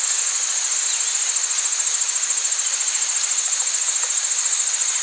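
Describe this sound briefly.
Insects singing in one steady, high-pitched, rapidly pulsing trill, with a few faint short chirps over it.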